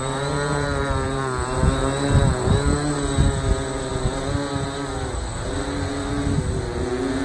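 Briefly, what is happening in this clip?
Electric remote-control quadcopter's four propellers buzzing as it lifts off and hovers, the pitch wavering up and down continuously as the motor speeds change.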